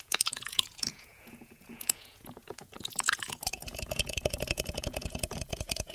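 Wet mouth clicks and licking sounds pressed right against a 3Dio binaural microphone's ear. About three and a half seconds in, these give way to fast, rhythmic scratching and rubbing of long nails and fingertips over the mic's silicone ear.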